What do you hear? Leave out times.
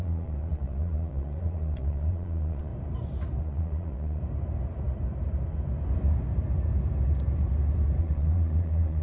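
Steady low rumble of a KTX high-speed train running, heard from inside the passenger cabin.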